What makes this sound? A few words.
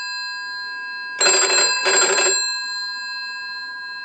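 telephone bell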